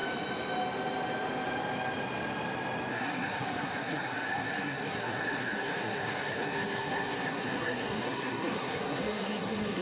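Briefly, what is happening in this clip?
Electric multiple unit accelerating.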